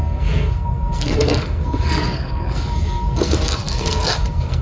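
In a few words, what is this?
plastic bag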